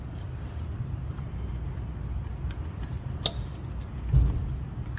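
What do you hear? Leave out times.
Hand ratchet and socket working the water pump pulley bolts: faint scattered ticks and metal tool handling over a low steady hum.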